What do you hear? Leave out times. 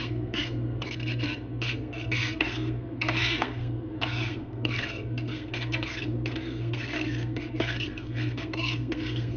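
Two steel spatulas scraping, chopping and tapping against a stainless steel ice-cream-roll cold plate as they work a freezing liquid mixture, in quick, irregular strokes, over a steady low hum.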